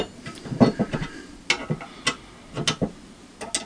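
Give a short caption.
Hand ratchet and socket snugging down bolts on a metal bracket: irregular, sharp clicks of the ratchet as the handle is worked back and forth.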